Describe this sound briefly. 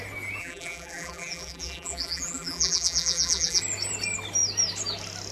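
Songbird singing: quick high chirps and slides.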